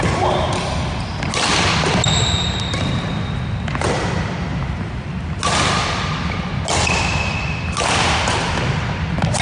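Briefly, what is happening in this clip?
Badminton rally in a large, echoing hall.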